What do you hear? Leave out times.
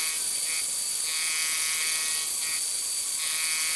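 Harbor Freight mini-mill spindle running with a steady high whine.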